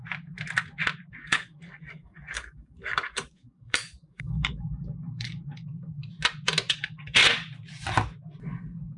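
Small neodymium magnetic balls clicking and snapping against each other as they are pressed into layers, in quick irregular clicks. There is a brief louder scraping rattle about seven and a half seconds in.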